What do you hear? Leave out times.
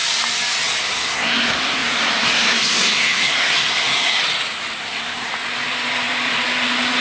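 Bachmann HO-scale model train running at full speed around an oval of track: a steady hissing whir of the locomotive's motor and the wheels on the rails, louder each time it passes close by.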